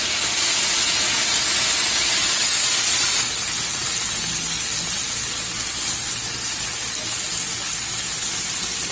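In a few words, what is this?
frying bacon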